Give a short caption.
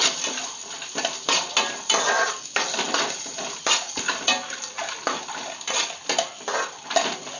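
A spoon stirring food frying in a metal pan, scraping and clinking against the pan over a steady sizzle.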